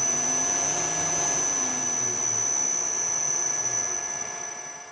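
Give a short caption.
Scattered metallic clicks and taps.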